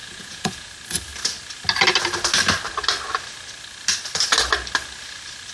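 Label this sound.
clicks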